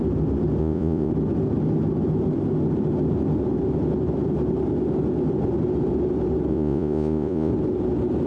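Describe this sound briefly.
Cabin sound of a De Havilland Canada Dash 8-400 turboprop's engines and propellers during the landing rollout.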